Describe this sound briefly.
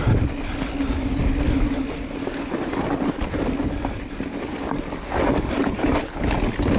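Mountain bike riding down a rough, technical trail: tyres rolling over dirt and rock with repeated knocks and rattles as the bike takes hits, over a steady hum, with harder clusters of impacts several times.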